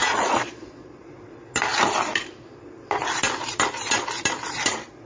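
Metal spoon stirring thick sauce in a small stainless-steel saucepan, scraping and clinking against the pan in three bouts with short pauses between.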